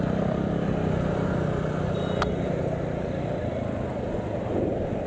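Motorcycle running under way, its steady low engine hum mixed with wind and road noise; the hum fades out a little past halfway. A single short click sounds a little before halfway.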